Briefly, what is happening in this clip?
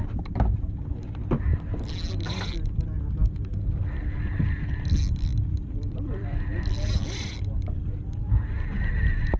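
Wind buffeting the camera microphone over a boat's steady hum, with a fishing reel being cranked by hand.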